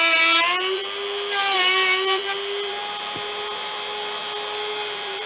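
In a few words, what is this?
rotary tool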